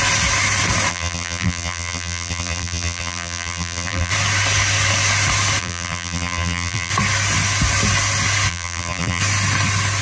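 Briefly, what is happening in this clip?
Chopped onions, garlic, ginger and fresh coriander sizzling steadily in a pot, the aromatics being sautéed for a few minutes. A wooden spoon stirs them now and then, with a few light knocks against the pot.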